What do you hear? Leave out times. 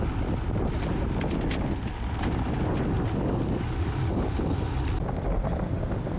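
Wind buffeting the microphone over a steady, low rumble of travel, as from a camera on a moving bicycle or vehicle.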